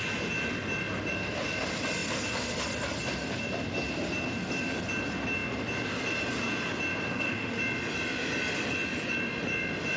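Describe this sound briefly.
Intermodal freight train rolling past, a continuous rumble of cars and wheels on the rail, with a steady high-pitched ringing throughout.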